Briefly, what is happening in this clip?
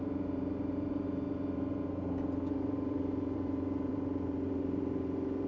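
Kubota M4D-071 tractor's diesel engine running steadily under pulling load.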